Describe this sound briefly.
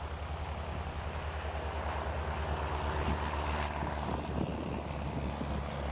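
Cessna 172R Skyhawk's four-cylinder piston engine and propeller at takeoff power, a steady drone through the takeoff roll and lift-off.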